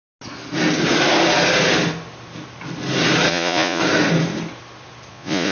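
Spindle carriage of a CNC 3018 router pushed by hand back and forth along its steel guide rods, sliding in passes of about a second and a half each. The first pass starts about half a second in, the second follows, and a third starts near the end.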